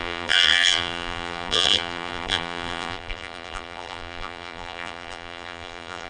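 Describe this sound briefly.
Steady rush of flowing water.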